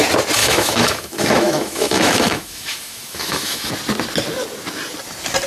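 Toy packaging being handled: a quick run of short cardboard and plastic rustles and knocks, then fainter scattered clicks after a brief pause.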